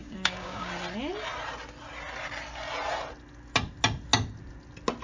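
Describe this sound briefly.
A spoon stirring a pot of steaming tomato sauce, scraping and swishing through it, with sharp knocks of the spoon against the pot.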